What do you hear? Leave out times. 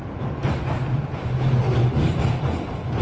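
Toei Oedo Line linear-motor subway train running through a tunnel, heard from inside the front car.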